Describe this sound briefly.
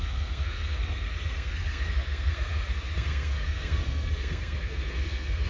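A narrow-gauge steam locomotive approaching in the distance.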